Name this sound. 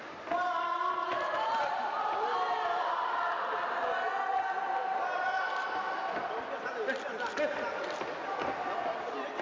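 boxing match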